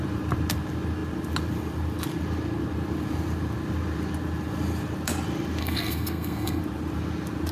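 A few light clicks and taps of a metal spoon against a glass mixing bowl and a foil-lined muffin tin as batter is spooned out, the sharpest a little past halfway, over a steady low hum.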